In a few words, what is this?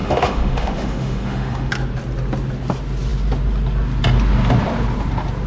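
metal utensils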